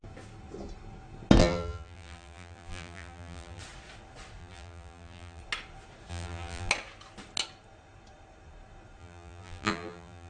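A ceramic bowl and a metal wok knocking together as marinated pork is tipped from the bowl into the wok. There are five sharp clanks; the loudest, about one and a half seconds in, has a short metallic ring.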